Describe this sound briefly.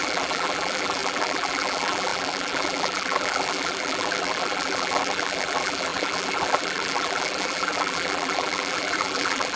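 Shallow rocky stream running over and between boulders: a faint, steady rush of water that does not change.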